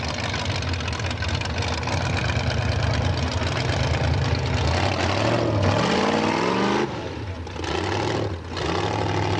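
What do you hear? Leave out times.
Formula Offroad car's engine revving hard at full throttle, its pitch rising and falling.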